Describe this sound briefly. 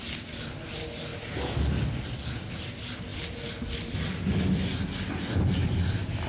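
Felt whiteboard eraser rubbed briskly back and forth across a whiteboard, many quick swishing strokes, with a few dull low thuds against the board.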